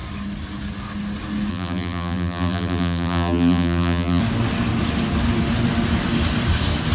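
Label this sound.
freight train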